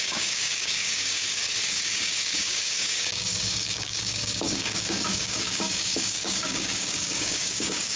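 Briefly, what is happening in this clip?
Pork and pork liver pieces sizzling loudly in hot oil in a wok, starting suddenly as the meat hits the pan.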